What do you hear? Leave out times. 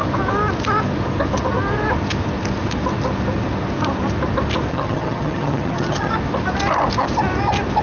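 Backyard chickens clucking in short, soft, bending calls.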